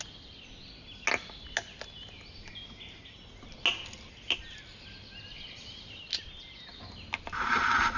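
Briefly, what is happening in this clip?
Small objects being handled and set down on a desktop: scattered light clicks and taps.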